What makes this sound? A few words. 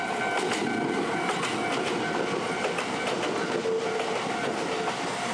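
crossing alarm, train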